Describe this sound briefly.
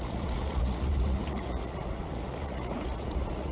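Sea waves washing in and draining off a rocky shore, rising and falling in surges.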